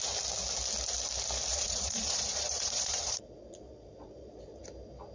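Rice pancakes with chopped vegetables sizzling and crackling in oil in a frying pan. The sizzling cuts off suddenly about three seconds in, leaving only faint scattered ticks.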